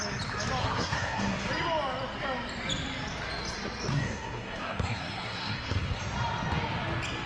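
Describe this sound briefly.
Basketballs bouncing on a hardwood gym floor amid many overlapping, indistinct voices of players and spectators, throughout a large indoor gymnasium.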